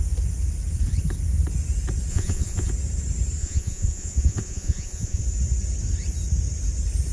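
Outdoor shoreline ambience: a steady, uneven low rumble of wind on the microphone, with scattered faint ticks and a few short, faint rising chirps.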